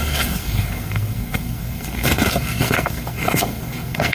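A paper pamphlet being handled and its pages turned: a few soft rustles and light taps, more of them in the second half.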